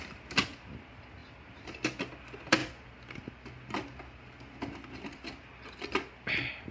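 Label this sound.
computer keyboard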